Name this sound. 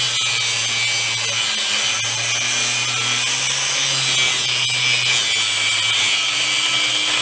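angle grinder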